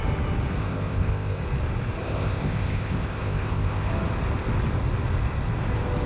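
A vehicle driving along a wet asphalt road: a steady low rumble of engine, tyres and wind, with tyre noise off the wet surface.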